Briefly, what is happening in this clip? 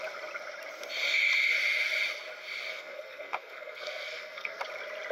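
Scuba diver breathing through a regulator underwater.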